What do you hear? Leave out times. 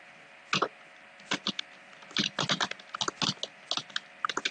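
Typing on a computer keyboard.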